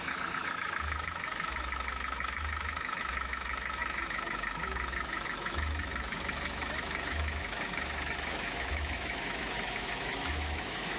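Multi-cylinder diesel engine of a sawmill power unit running steadily at idle, with a rapid even clatter.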